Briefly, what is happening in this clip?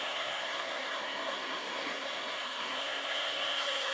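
Electric hand mixer running steadily, its motor whining as the beaters whip a cream mixture in a plastic bowl.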